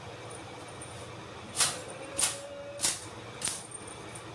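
A few sharp clicks or knocks, about two-thirds of a second apart, beginning roughly two seconds in, with a couple of fainter ticks after them.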